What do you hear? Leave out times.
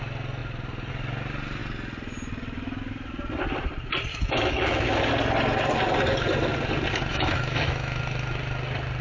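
Honda GX160 5.5 hp single-cylinder four-stroke engine on a homemade snow plow, running steadily while the plow pushes through wet snow. It is heard through a security camera's microphone.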